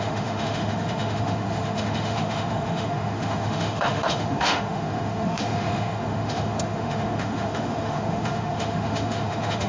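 Steady background hum, with three sharp clicks in quick succession about three and a half seconds in and a couple of fainter ticks after: stylus taps and handling of an Agenda VR3 PDA's touchscreen.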